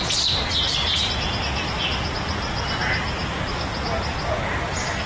草楠濕地, 埔里鎮桃米里, Nantou County - Bird sounds
Wetlands, Bird sounds
Zoom H2n MS+XY
Nantou County, Taiwan